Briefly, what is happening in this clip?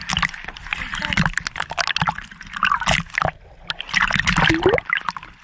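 Water sloshing, gurgling and splashing around a camera held just under the surface beside a boat's hull, with many irregular knocks and bubbling.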